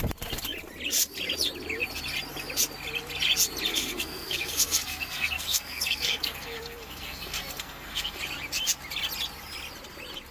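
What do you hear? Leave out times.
Pigeons cooing in a wooden loft, low repeated coos, mixed with quick high chirping from small cage birds and bursts of wing flapping.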